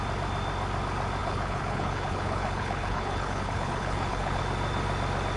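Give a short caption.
International Harvester 1066 tractor engine running steadily as the tractor drives closer, slowly growing louder.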